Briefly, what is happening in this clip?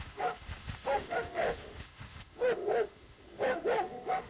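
A dog barking repeatedly in quick runs of several barks, with short pauses between the runs.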